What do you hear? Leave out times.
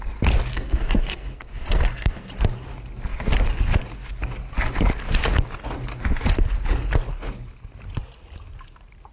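Miele front-loading washing machine during a wash cycle: a steady low hum with water trickling in.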